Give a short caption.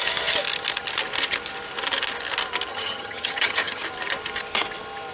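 Irregular clicks and taps of hands working the plastic parts of a 3D-printed clock movement.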